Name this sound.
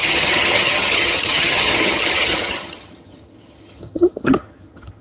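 wrapping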